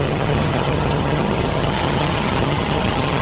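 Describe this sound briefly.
Triumph Tiger 1200's three-cylinder engine accelerating steadily with wind noise rushing past.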